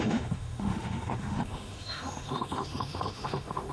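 Pencil scratching on plywood as lines are drawn along a steel rule: a few rasping strokes, then lighter quick ticks and scratches from about halfway through.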